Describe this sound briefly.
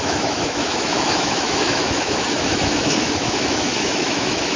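Sea surf breaking and washing up the beach: a steady rushing noise.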